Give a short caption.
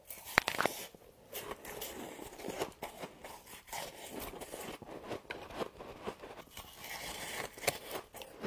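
Biting and chewing chunks of humidifier frost close to a clip-on microphone: near-continuous crisp crunching made of many small crackles and sharp snaps.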